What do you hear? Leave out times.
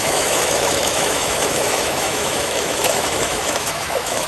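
Water pouring steadily from a pool's curved cascade spout and splashing into the pool, a constant rushing sound.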